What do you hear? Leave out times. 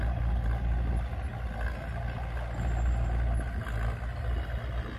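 Diesel engines of mini crawler bulldozers running steadily under load as they push sand.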